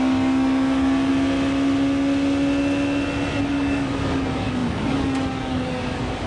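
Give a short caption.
Lola T292 sports-racing car's engine heard from onboard at full speed, its note held high and climbing slowly, with brief dips several times as the driver shifts or lifts. Wind and road rush lie under the engine throughout.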